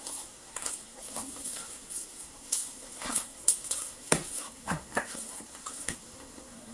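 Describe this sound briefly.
Close-miked chewing of a mouthful of soft instant fried noodles.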